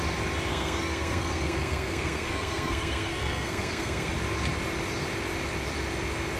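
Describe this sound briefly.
Turboprop airliner climbing away after takeoff, its engine and propeller drone steady and slowly fading into the distance.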